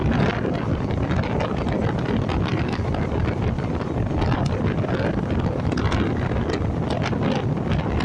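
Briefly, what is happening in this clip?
A DEMU passenger train running at speed, heard at an open coach doorway: steady wheel-and-rail rumble with wind rushing past.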